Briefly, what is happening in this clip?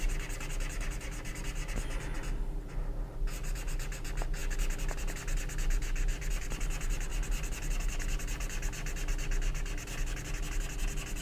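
Felt-tip marker scribbling on paper in quick back-and-forth strokes as an area is coloured in, with a couple of brief pauses.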